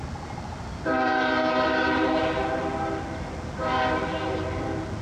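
CSX diesel locomotive's air horn sounding a chord: one long blast of about two seconds starting about a second in, then a shorter second blast about a second later.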